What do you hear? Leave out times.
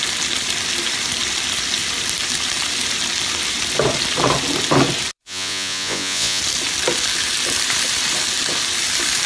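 Diced onion, carrot, tomato and green pepper sizzling in a hot nonstick pan, with a steady frying hiss.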